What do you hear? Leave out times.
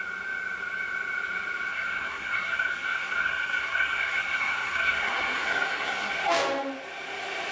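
Diesel locomotive running light (no train behind it) approaching and passing at speed.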